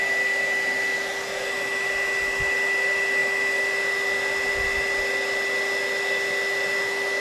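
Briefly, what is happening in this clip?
Electric heat gun running steadily, its blower whooshing with a steady high-pitched whine, as it heats heat-shrink tubing onto a fishing rod handle.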